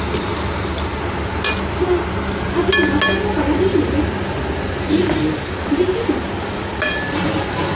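Hand mixing hilsa pieces into a thick yogurt, mustard and poppy-seed paste in a metal kadai, the pan giving a handful of sharp, ringing metallic clinks as the hand knocks against it.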